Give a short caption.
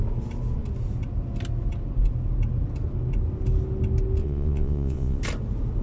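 Car driving, heard from inside the cabin: steady engine and road rumble, with a humming engine tone that comes and goes and scattered light clicks and rattles.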